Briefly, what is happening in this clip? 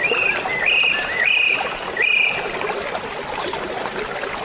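Steady hiss of running water with birds calling over it in four short bouts of quick high chirps.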